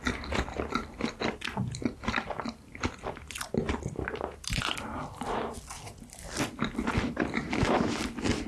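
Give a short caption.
Close-miked chewing and crunching: a crisp cookie-topped waffle and ice cream cake are bitten and chewed, with many irregular crackles and wet mouth sounds.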